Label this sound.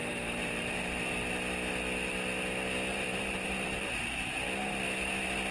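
vehicle engine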